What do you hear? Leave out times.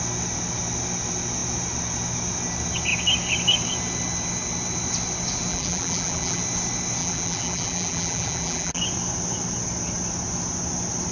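Steady high-pitched night insect chorus, crickets by its sound, over a low steady hum.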